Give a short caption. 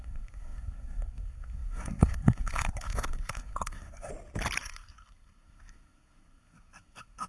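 Muffled water sloshing and gurgling heard through a submerged camera, with a low rumble and scattered knocks.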